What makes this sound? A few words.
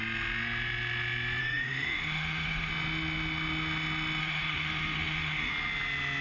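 RC airplane motor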